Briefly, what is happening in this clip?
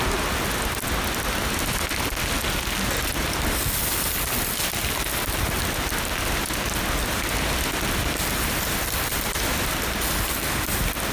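Charcoal fire crackling under pork sizzling on a wire mesh grill.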